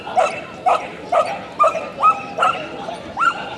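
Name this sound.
dog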